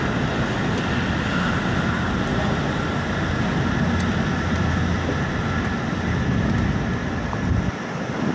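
Wind buffeting the microphone: a steady low rumble over a faint outdoor background, with a couple of faint knocks near the end.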